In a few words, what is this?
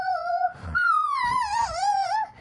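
child voice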